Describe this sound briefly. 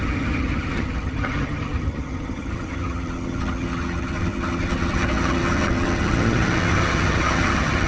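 Motorcycle engine under way downhill, its revs falling and rising again several times through the bends, with a heavy low wind rumble on the helmet-mounted microphone.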